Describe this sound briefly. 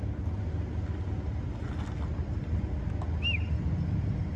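Car engines running at low speed, a steady low rumble, as a car rolls slowly past close by.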